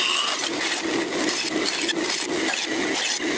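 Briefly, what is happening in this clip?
Bandsaw running steadily while roughing out a block of hard black cherry, its note swelling and easing in pulses.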